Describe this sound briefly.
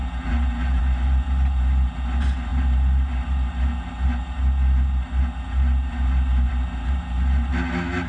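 Ford FE big-block V8 in a 1968 Ford Falcon drag car idling loud and steady, heard from inside the car's cabin.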